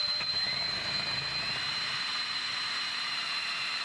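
Electric power drill running steadily as it bores out a drilled pilot hole in a 4L80e transmission valve body. Its whine dips slightly in pitch about two seconds in and rises again near the end.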